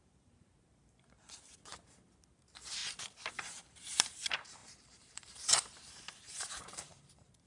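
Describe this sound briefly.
Paper pages of a diary being turned by hand.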